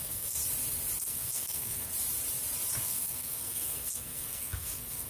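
Thin plastic food-prep gloves rustling and crinkling as hands rub and knead salt and pepper into a whole raw fish, with scattered short soft rustles.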